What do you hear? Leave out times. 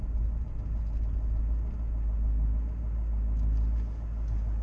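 Low, steady rumble of a truck's engine heard inside the cab as it backs slowly with a boat trailer in tow.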